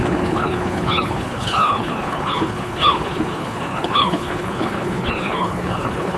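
Birds calling: a rapid, irregular string of short calls that each slide downward in pitch, over a low steady hum.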